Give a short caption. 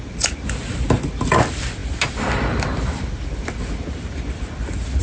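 Small scissors snipping a yarn end.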